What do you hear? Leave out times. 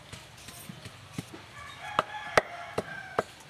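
A cleaver cutting pieces off a firm green unripe banana held in the hand.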